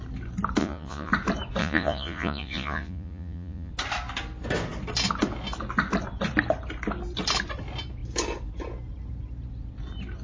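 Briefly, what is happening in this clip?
Irregular clicks, taps and light metallic knocks from a small miniature concrete mixer and a small tin bucket as they are handled and wet concrete is poured, over a faint steady low hum.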